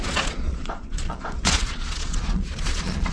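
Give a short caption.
Copper pipe being cut with a hand tube cutter: irregular clicks and scraping as the cutter is worked around the pipe.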